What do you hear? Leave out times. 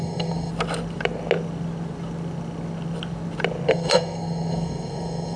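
Steady low electrical hum with about nine sharp clicks at irregular intervals, several coming in close pairs.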